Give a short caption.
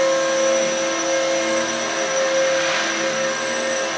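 Radio-controlled scale model helicopter hovering and flying low, its motor and rotor giving a steady whine that holds one pitch.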